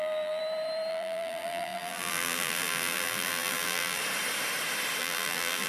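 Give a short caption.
Model jet turbine of an RC jet starting up. A starter whine rises slowly.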